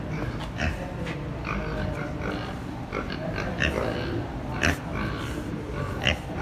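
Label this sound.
pig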